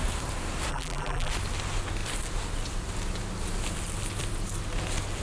roder, goats in a corral
A group of goats on a meadow in a corral nearby the road.The sounds of them bleating and eating grass. In the distance the sound of passing by traffic.
Roder, Ziegen in einem Korral
Eine Gruppe von Zigen auf einer Wiese in einem Gehege an der Straße. Die Geräusche ihres Meckerns und Grasessens. In der Ferne das Geräusch von vorbeifahrendem Verkehr.
Roder, chèvres dans un enclos
Un groupe de chèvres dans un enclos sur un champ à proximité de la route. Le bruit qu’elles font en bêlant et en broutant l’herbe. Dans le lointain, on entend passer le trafic routier.